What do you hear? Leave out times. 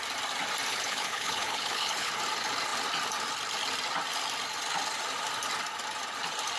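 Wood lathe running steadily while a hand-held turning chisel cuts a slender wooden spindle, throwing off shavings.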